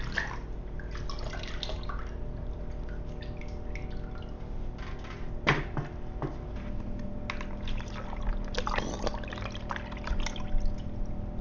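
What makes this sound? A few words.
dripping water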